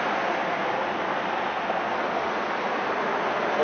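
Steady traffic noise from a city street, an even rumble with no single vehicle standing out.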